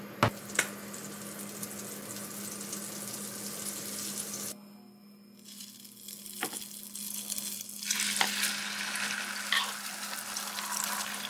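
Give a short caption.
Scattered clicks and knocks of kitchen utensils and packages being handled over a steady low hum. After a cut, beaten egg sizzles in a hot frying pan while it is stirred with chopsticks, the sizzle building in the later part.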